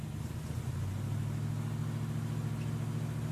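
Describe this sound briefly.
Cold start of a newly installed V8 engine in a Chevy LUV pickup.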